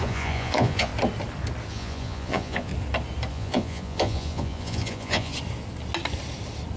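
Scattered sharp metallic clicks and ticks, irregularly spaced, from a hand tool working the hub-assembly bolts behind the steering knuckle of a car's front wheel; the loudest click comes about half a second in.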